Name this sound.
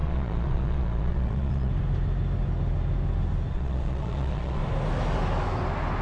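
truck engine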